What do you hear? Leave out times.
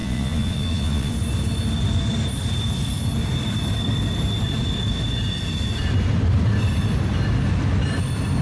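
Two freight trains passing at close range: a steady rumble of diesel locomotives and wheels on the rails.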